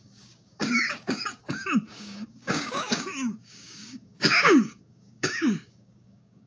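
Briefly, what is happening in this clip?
A woman coughing repeatedly on a mouthful of dry cornstarch powder, about eight coughs in several bouts after a breathy start.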